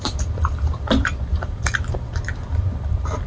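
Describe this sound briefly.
A person chewing buffalo chicken wings close to the microphone: faint, with scattered short wet mouth clicks and smacks.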